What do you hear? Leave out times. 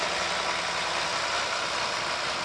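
John Deere 4240 tractor's six-cylinder diesel engine running steadily at low speed as the tractor drives slowly.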